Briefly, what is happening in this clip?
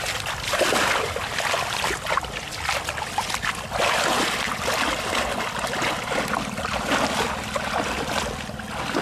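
A person wading through knee-deep floodwater, the water sloshing and splashing with each stride, growing fainter as the wader moves away.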